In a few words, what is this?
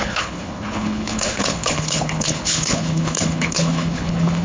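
paintball marker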